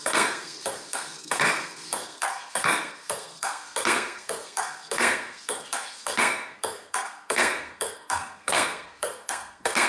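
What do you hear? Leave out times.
Table tennis ball in a continuous practice rally against a thin MDF rebound backboard: a steady run of sharp clicks as the ball strikes the bat, the table and the board.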